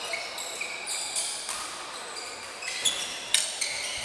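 Badminton rally: court shoes squeak repeatedly on the floor as players move, and rackets strike the shuttlecock with sharp hits about three seconds in, half a second later, and near the end.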